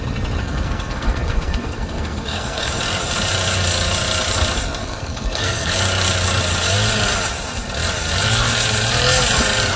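A vehicle engine running, its low hum shifting up and down in pitch.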